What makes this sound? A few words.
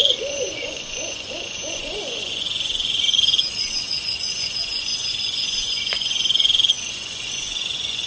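insects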